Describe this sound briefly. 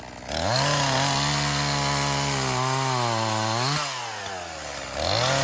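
Echo CS-4510 two-stroke chainsaw cutting through a log. The engine holds at full throttle through each cut and drops back to a lower speed between cuts several times.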